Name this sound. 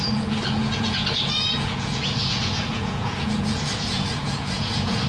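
zebra finch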